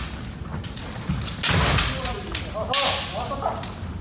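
Kendo sparring: a stamping lunge on the wooden floor with a bamboo shinai strike under two seconds in, then a second sharp shinai crack about three seconds in, followed by brief shouted kiai.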